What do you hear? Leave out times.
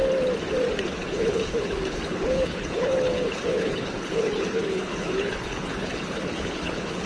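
Steady trickle of running water.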